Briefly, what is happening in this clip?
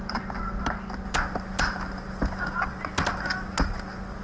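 Sharp, irregular plastic clicks and taps from fingers pressing and handling a Compaq CQ45 laptop's plastic bottom case, about a dozen in all.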